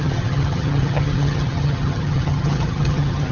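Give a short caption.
Steady low rumble inside a car's cabin as it creeps along in slow freeway traffic in the rain.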